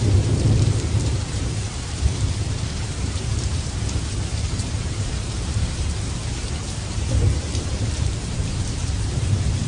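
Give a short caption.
Steady rain falling.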